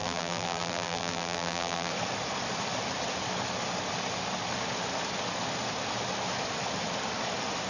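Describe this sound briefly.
Stream water spilling over a small concrete weir and churning in the pool below: a steady rush of falling water.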